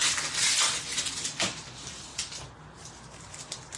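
Foil wrapper of a trading-card pack crinkling and tearing as it is pulled open, in a few loud rustling strokes over the first second or two. After that come fainter rustles and ticks as the cards are slid out.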